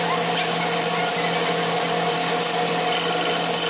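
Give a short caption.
CNC lathe turning a metal cylinder: the spindle runs steadily while the insert tool cuts along the workpiece, a continuous machine hum with steady whining tones and a high hiss of cutting.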